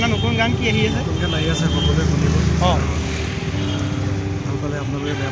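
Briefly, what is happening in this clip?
Men's voices talking over a steady rumble of street traffic.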